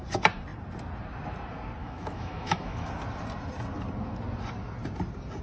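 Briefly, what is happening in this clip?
Scattered plastic clicks and taps from a RAM stick being handled and pressed into a desktop motherboard's memory slot.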